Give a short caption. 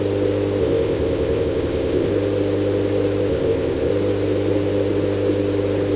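Steady electric hum of a pond pump heard underwater. It holds a low drone with several steady overtones above it and does not change.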